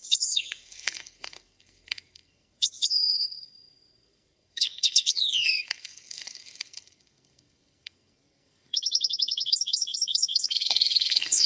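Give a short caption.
European goldfinch singing.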